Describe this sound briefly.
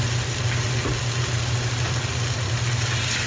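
Palomilla steak searing in hot oil in a frying pan, a steady sizzle.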